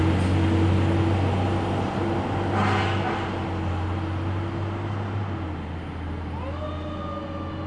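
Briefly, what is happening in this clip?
Fire department aerial ladder truck pulling out and driving past, its diesel engine running under load and getting louder as it passes, with sharp hisses from the air brakes.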